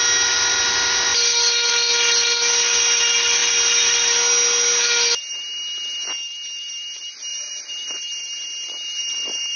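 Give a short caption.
Handheld electric rotary tool running at high speed with a small bit grinding and cleaning rust inside an axe eye: a steady whine with scraping noise.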